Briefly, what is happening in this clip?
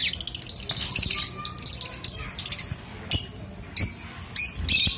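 A flock of Fischer's and lutino lovebirds chattering with shrill, rapid chirps and squawks.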